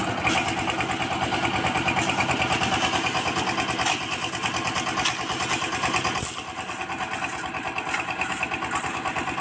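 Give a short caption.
Small stationary engine of a drum concrete mixer running steadily while the drum turns.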